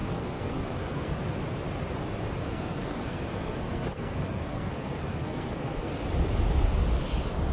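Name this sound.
rapids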